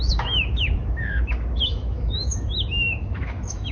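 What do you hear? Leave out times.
Male Cape rock thrush singing: a run of short, varied whistled notes that bend up and down in pitch, over a low steady background rumble.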